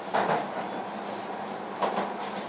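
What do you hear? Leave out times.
JR Kyushu 305-series electric train running, heard from inside the motor car: a steady rumble of wheels on rail with a steady hum, broken by irregular clacks over rail joints.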